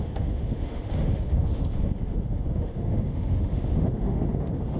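Wind buffeting the microphone of a bike-mounted action camera as a mountain bike rides fast down a gravel trail, over a steady rumble of tyres on gravel and a few short knocks from the bike over bumps.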